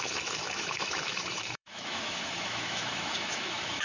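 Fish curry gravy simmering in a pan, a steady bubbling hiss with small crackles. It breaks off for a moment about two seconds in and then goes on, with a louder short burst near the end.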